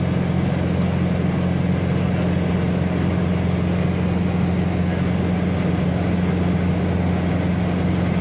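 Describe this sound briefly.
Piston engine and propeller of a small single-engine airplane droning steadily, heard from inside the cockpit.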